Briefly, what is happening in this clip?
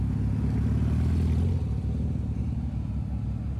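Lola race car's engine running as the car drives slowly past at close range.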